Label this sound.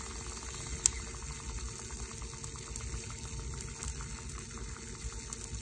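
melting steel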